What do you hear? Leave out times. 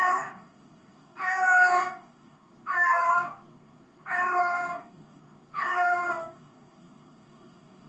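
Domestic cat meowing over and over.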